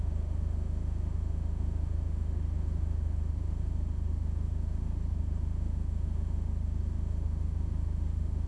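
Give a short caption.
Engine of a Seven-style open-wheeled sports car idling steadily at a standstill, a low, even drone that holds unchanged.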